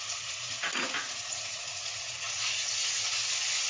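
Ginger-garlic paste sizzling in hot oil in a nonstick wok, with a spatula stirring it. There is one sharp knock about a second in, and the sizzling grows louder in the second half.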